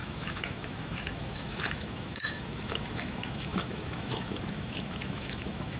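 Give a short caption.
A toy poodle crunching dry kibble, with sharp crunches in two bouts.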